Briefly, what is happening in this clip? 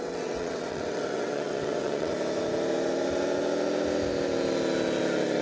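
Radio-controlled model crawler bulldozer running, its drive sound rising and falling in pitch as it is throttled back and forth.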